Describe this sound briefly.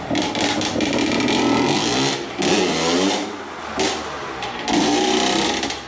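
Honda 80 cc two-stroke dirt bike engine revving hard again and again, its pitch sweeping up and down as it is ridden around.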